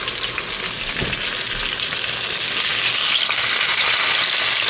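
Flour-dredged fish fillets sizzling and popping in hot fat in a stainless steel skillet, the frying turning to a golden brown crust. The sizzle grows louder about two and a half seconds in, as the fillets are turned over into the fat.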